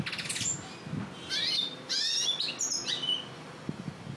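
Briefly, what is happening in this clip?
A caged mulet (a hybrid finch) singing: short bursts of quick, sweeping twittering notes, phrase after phrase with brief pauses between.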